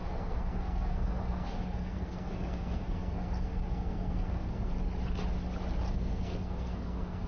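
A steady low motor hum with wind rumble, and faint light splashes of water as a goliath grouper is handled at the surface.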